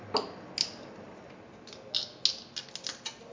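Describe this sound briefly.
Irregular sharp metal clicks and clinks as new brake pad hardware clips are pressed and snapped onto a 2010 Honda Accord's brake caliper mounting bracket.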